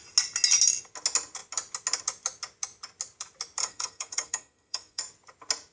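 Rapid, irregular metallic clicking, several clicks a second, from hand work on the loose clutch disc assembly of a Snapper rear-engine rider, like a ratchet or pawl. It is heard thinly through a phone's speaker, and it stops shortly before the end.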